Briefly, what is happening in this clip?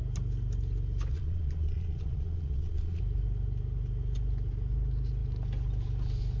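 Off-road 4x4's engine running steadily at low revs as it crawls over a rough dirt forest track, with irregular knocks and rattles from the body and suspension over the bumps.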